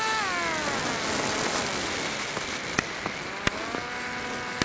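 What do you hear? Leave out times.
Onboard sound of an RC flying wing's propeller motor.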